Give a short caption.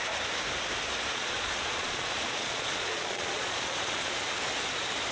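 Steady rush of water pouring down a waterfall.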